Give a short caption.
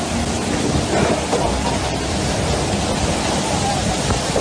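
Storm wind and driving rain in a steady, dense rush of noise.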